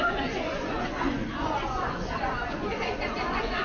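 Overlapping chatter of several passers-by talking, with no single voice standing out.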